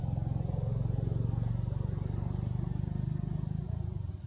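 An engine running steadily nearby, a low pulsing rumble that eases off slightly near the end.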